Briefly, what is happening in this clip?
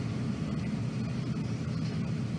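Steady low hum with a faint hiss: the background room tone of an old television studio recording, with no distinct events.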